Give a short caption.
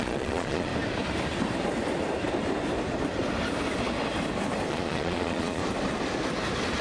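Loud, steady rolling noise of a manifest freight train's steel wheels on the rails as the cars pass close by.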